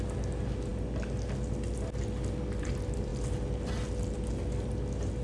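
A bare hand mixing rice with wet chilli sauce and pieces of dendeng on a plate: faint, soft, wet squishing with scattered small ticks, over a steady low hum.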